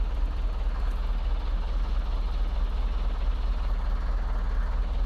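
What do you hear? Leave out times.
A truck engine idling with a steady low hum.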